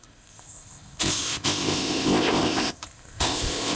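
A mini spray gun spraying 2K lacquer in short hissing blasts of compressed air, turned down to a low fan and pressure. The first blast comes about a second in and lasts nearly two seconds. A shorter one follows, and a third starts near the end.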